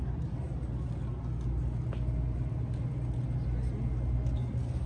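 Steady low rumble of a shopping cart rolling across a store floor, with a few faint clicks and rattles.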